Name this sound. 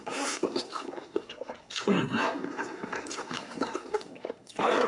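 noodle slurping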